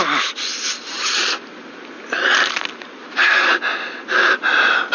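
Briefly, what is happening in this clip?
A person's strained, ragged breathing: a string of gasping, wheezing breaths.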